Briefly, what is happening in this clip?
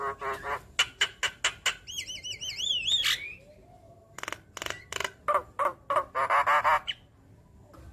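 Javan myna singing a varied run of harsh squawks, fast clicking rattles and short whistled glides, in bursts separated by brief pauses.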